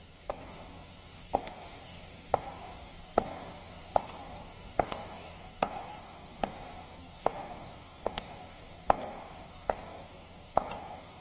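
Slow, evenly paced footsteps, a sharp clack a little more than once a second, each with a short ringing echo, over a steady hiss.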